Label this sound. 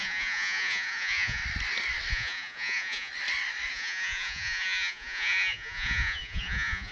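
crow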